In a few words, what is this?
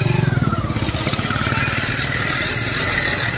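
road traffic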